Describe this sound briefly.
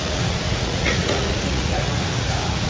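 Restaurant room noise: a steady hum with faint background chatter and a few light clicks, typical of tongs and utensils at a buffet.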